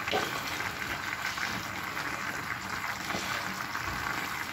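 Clay tagine of chicken and vegetables simmering on the stove, a faint steady bubbling and sizzling, with one light knock just after the start.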